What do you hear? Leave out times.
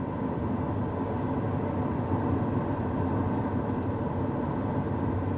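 Steady rush of air over an Antares sailplane's cockpit in flight, an even noise that holds at the same level throughout.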